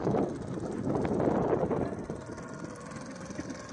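Wind rushing across the microphone, loudest in the first couple of seconds, over the steady hum of a small boat engine running.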